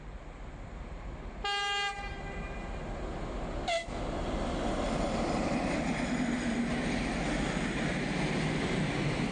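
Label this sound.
diesel train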